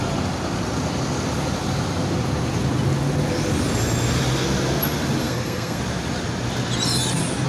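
Melbourne A-class tram running in slowly to a stop, a low steady hum under the rumble of street traffic, with a short hiss about seven seconds in as it halts and its doors open.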